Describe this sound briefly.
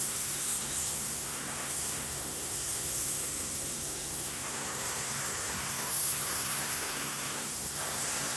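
Gravity-feed paint spray gun hissing steadily as it sprays primer onto a car fender in overlapping passes.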